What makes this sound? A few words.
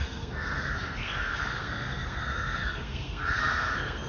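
crow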